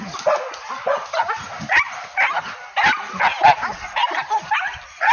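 Hunting dogs barking and yelping in quick, overlapping calls, several a second, without a break.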